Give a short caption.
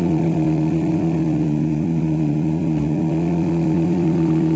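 Motorcycle engine running under way, heard from the rider's seat; its note rises steadily as the bike gathers speed.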